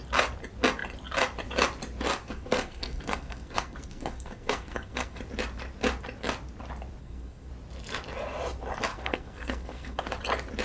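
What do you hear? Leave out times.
Close-miked eating sounds: steady wet chewing and smacking of noodles and seafood, with crisp crunches of yellow pickled radish (danmuji).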